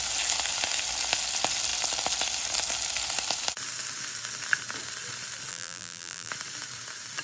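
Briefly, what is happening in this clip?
Meat and shredded cabbage sizzling in oil in a nonstick pan while being stirred with a plastic slotted spatula.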